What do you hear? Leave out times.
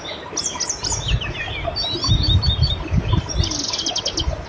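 Many small birds chirping and trilling, call after call, over the steady babble of a river's flowing water.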